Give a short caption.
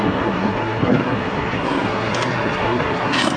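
Steady rush of river current and wind around a drifting kayak, with a few faint clicks.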